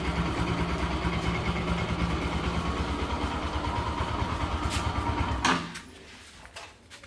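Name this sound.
motorcycle engine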